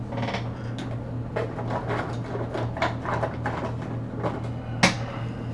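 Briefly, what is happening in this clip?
Coloring supplies being handled and used: a run of small clicks, taps and scratchy strokes.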